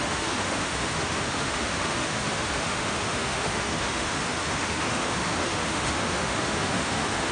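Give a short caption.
Steady, unchanging rushing hiss at a constant level throughout.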